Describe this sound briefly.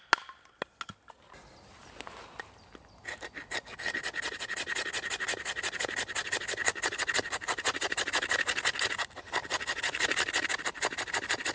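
A short run of quick, sharp wooden knocks from splitting work on the log.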